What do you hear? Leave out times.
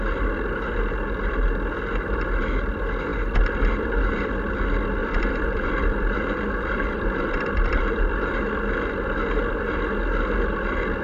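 Steady wind and road rumble picked up by a bicycle-mounted camera while riding.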